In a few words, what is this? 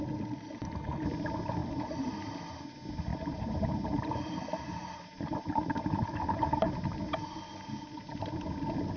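underwater surge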